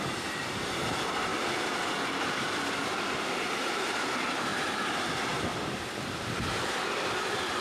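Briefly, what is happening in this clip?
Freight train of tank-container wagons passing close by on the near track.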